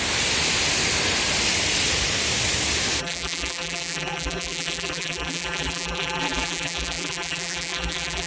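Steady rushing hiss of beach ambience, even throughout with no distinct events.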